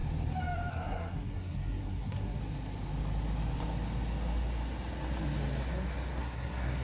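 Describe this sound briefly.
Car driving along a road, heard from inside the cabin: a steady low rumble of engine and tyres that swells and eases with speed.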